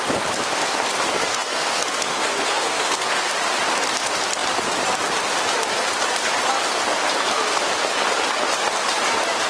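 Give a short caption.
Hail and heavy rain coming down on market stall awnings and the wet pavement: a steady, dense patter of countless small hits.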